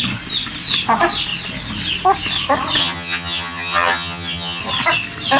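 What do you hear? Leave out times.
A flock of Barred Plymouth Rock and crossbred chickens clucking in short, scattered calls, with a few louder clucks at irregular moments.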